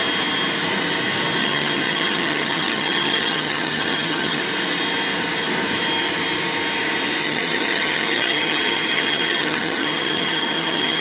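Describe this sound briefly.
Dog grooming dryer blowing steadily: a constant rush of air with a steady high whine from the motor.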